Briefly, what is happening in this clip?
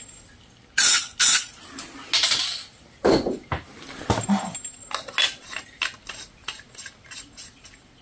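Irregular clicks, knocks and light clinks from handling a handgun-style CO2 less-lethal launcher and its parts.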